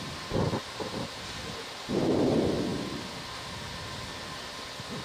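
Steady faint hiss, with a short muffled thump just under half a second in and a softer rushing swell about one and a half seconds in that fades over a second.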